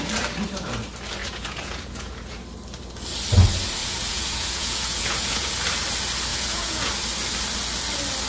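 Strips of bacon sizzling on a hot nonstick griddle. About three and a half seconds in, a soft thump as a raw strip is laid down, and a steady, louder sizzle starts at once and carries on.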